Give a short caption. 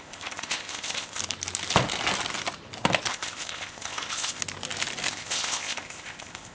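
Clear plastic bags crinkling as the bagged plastic toy pieces are handled, with scattered clicks and knocks of hard plastic.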